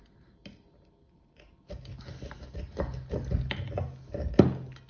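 Metal meat grinder parts being handled: the candy-caked auger scraping and knocking as it is worked out of the grinder's barrel. The first two seconds are fairly quiet. Then come a run of scrapes and knocks, the sharpest about four and a half seconds in.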